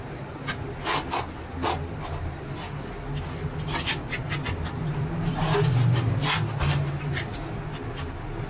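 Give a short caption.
Hands and a screwdriver working at the plastic body frame of an induction cooker's glass top: irregular scrapes, rubs and sharp plastic clicks as the frame is pried and worked along its edge.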